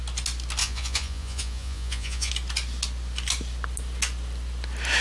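A computer keyboard typed in faint, irregular keystrokes, about a dozen soft clicks, as a password is entered at a sudo prompt.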